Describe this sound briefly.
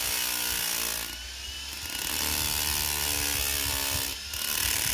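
Washing-machine motor spinning a red polishing wheel in a drill chuck, with rusty pliers pressed against the wheel again and again.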